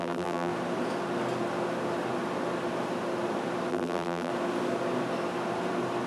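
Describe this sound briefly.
Welding machine running with a steady, even buzzing hum over a hiss, with no breaks or changes.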